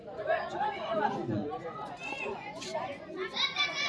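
Indistinct chatter of several people talking at once in the background, with one voice rising higher near the end.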